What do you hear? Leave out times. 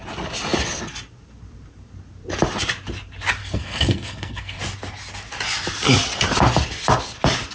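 Hands handling and opening cardboard packaging.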